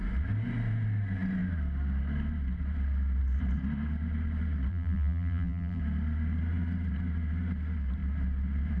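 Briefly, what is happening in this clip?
Motorcycle engine running close to the microphone, mostly at a steady idle.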